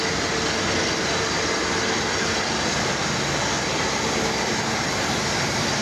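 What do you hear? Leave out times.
Air compressor of a borehole drilling rig running steadily: a constant rush of compressed air blowing dust out of the bore over the hum of the compressor's engine.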